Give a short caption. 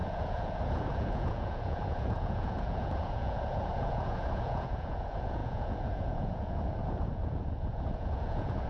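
Passenger train coach running at speed, heard from inside at the window: a steady rumble and rush of the wheels on the rails.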